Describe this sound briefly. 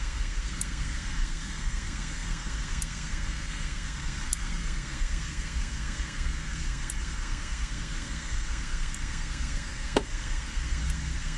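Steady low rumble of background noise.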